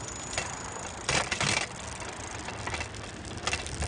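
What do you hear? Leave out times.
Riding noise picked up by a camera mounted on a moving bicycle: steady tyre rumble on asphalt and wind, with a few sharp rattling clacks over bumps.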